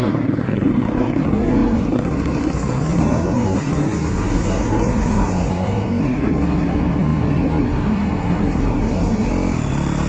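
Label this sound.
motorcycle engine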